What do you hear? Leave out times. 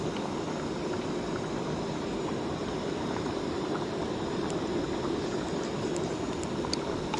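Steady rushing of a mountain stream.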